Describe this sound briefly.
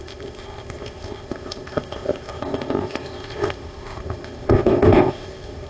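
A cat purring steadily.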